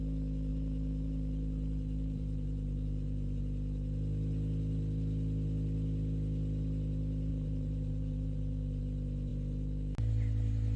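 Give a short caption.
BMW E60 M5's V10 idling steadily just over 1,000 rpm through a custom İskender exhaust after a cold start.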